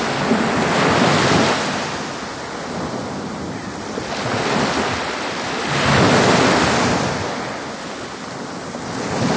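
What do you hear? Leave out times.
Ocean waves breaking on the shore.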